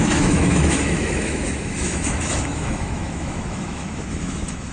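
The wagons of a long diesel mine freight train rumbling and clattering over the rails as the end of the train passes, with a few sharp wheel clacks in the first second. The sound then fades steadily as the train moves away.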